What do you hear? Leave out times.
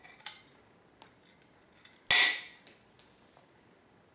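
Tile nippers biting small pieces off the edge of a ceramic tile: a series of sharp snaps at irregular intervals, about five loud ones, with lighter crunches and clinks between.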